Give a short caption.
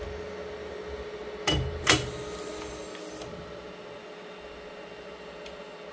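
Anycubic Kobra 3 3D printer's motors running as the toolhead travels while the printer prepares to load filament: a steady hum.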